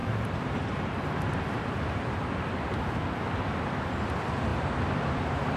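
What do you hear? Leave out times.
Steady low rumble of an idling engine.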